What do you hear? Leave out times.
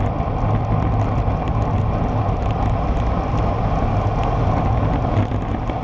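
Steady wind rush over a bike-mounted camera's microphone, mixed with tyre noise on asphalt, as a road bike rides at about 45 km/h.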